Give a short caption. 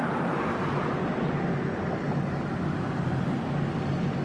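Diesel locomotives of a heavy freight train running steadily as they approach, the engine hum slowly growing louder.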